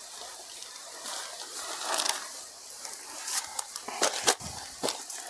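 Silk sarees rustling and swishing as they are folded, lifted and moved by hand, with a few sharp crisp crackles of the cloth in the second half.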